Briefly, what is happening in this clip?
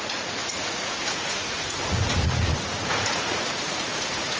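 Heavy rain pouring down, a dense hiss dotted with patters and drips.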